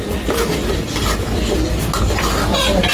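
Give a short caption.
A metal spoon stirring thick sauce in an aluminium saucepan, scraping the pot and clinking against its side.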